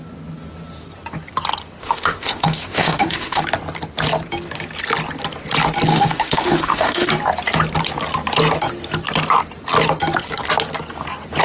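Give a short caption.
Hands squeezing and kneading slime: a steady stream of wet squelches, sticky clicks and pops.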